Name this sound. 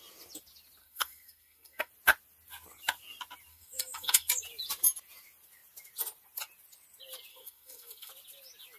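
plastic connectors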